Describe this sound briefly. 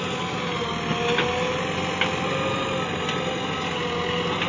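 JCB 3DX backhoe loader's diesel engine running steadily while the backhoe arm digs into brush, with a few sharp clicks and knocks from the working digger.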